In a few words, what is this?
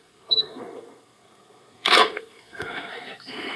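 camera shutter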